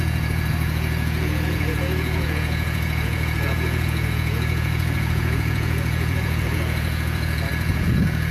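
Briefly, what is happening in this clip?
A steady, low engine hum that does not change in pitch.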